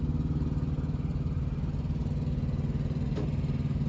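Semi truck's diesel engine running steadily at idle, with an even, fast low pulsing and no change in pitch.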